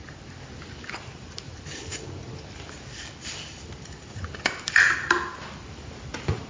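Small plastic case handled and opened, with its loose sequins and confetti shaken out: faint rustling and ticking, then a quick run of sharp plastic clicks and taps about five seconds in, the loudest sound, and one more click shortly after.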